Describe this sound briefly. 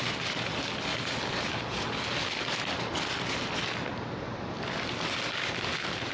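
Tank bag rain cover rustling and crinkling as it is unfolded by hand.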